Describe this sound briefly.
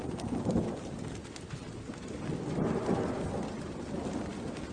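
Steady rain falling through a thunderstorm, with several low rolls of thunder swelling and dying away.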